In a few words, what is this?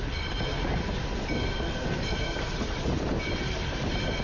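steam train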